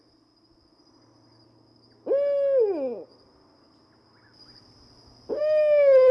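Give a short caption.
Owl calls.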